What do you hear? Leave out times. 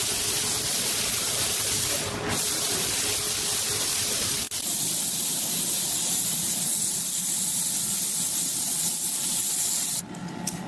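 A pneumatic random orbital sander whirs against steel armour plate with a steady hum over air hiss.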